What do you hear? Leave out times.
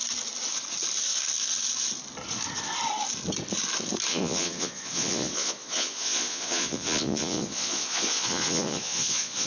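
Clear plastic stretch wrap being cut open and pulled off a wrapped kamado grill part by hand: irregular crinkling and crackling of the plastic.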